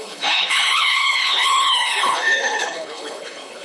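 A cockerel crowing once: a single loud call of about two and a half seconds, starting about half a second in, rising and then falling away at the end.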